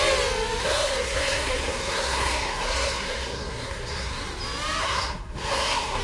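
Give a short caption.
Mini X8 multirotor's eight small brushless motors (DYS 1306, 3100kV) and propellers whining in flight.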